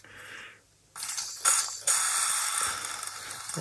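WD-40 aerosol can spraying through its straw: a steady hiss starting about a second in and lasting over two seconds. It is a weak spray from a nearly spent tin, with only a little coming out.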